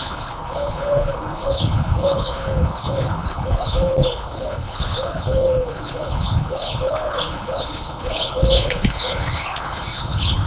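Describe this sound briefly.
Garden birds chirping, many short high chirps one after another.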